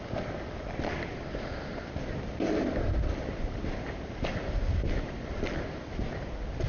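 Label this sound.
footsteps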